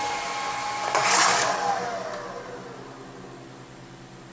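Creality Falcon2 Pro laser engraver winding down after a cut: its steady running tones stop and a whir falls in pitch and fades out. A brief clatter comes about a second in as the enclosure lid is lifted.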